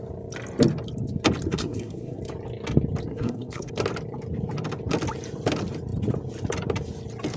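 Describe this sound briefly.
Water sloshing and splashing close by, with frequent sharp knocks and scrapes.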